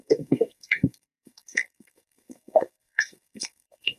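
Rhesus macaque chewing: faint, irregular wet smacks and clicks, about a dozen spread unevenly through the few seconds.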